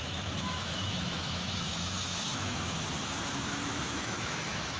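Traffic driving through floodwater: a steady rush of water spraying off the wheels over a low engine rumble.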